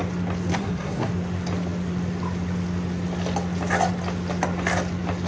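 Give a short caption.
A spoon stirring and scraping a masala gravy sizzling in a pan.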